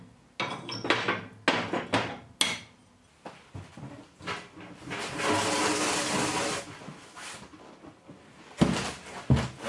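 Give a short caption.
A large sheet of foil-faced foam board insulation being handled and laid down on the floor.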